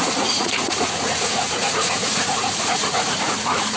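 Young Beauceron dogs panting around the microphone, over a steady outdoor hiss, with a few short knocks in the first second.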